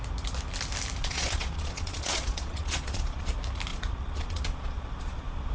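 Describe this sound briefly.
Foil wrapper of a baseball card pack crinkling and tearing as it is ripped open and peeled off the cards.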